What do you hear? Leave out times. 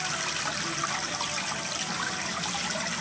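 Water trickling steadily in a backyard pond, a faint, even hiss.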